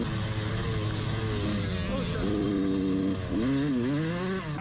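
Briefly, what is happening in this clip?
Suzuki motocross bike's engine revving hard under load, its pitch rising and falling over and over as the rider works the throttle and gears.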